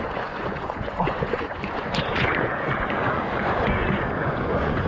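Water splashing and rushing close to the microphone as a surfboard is paddled into a small wave and caught, ending in breaking whitewater around the board. Two short, sharp splashes come a little over one and a half seconds in.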